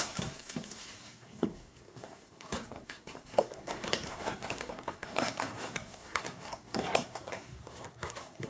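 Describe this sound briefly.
Foil trading-card pack wrappers crinkling and tearing as a hobby box is opened and a pack is ripped open.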